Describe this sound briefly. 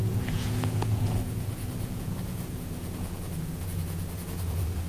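Coloured pencil scratching softly on sketchbook paper as a drawing is shaded in.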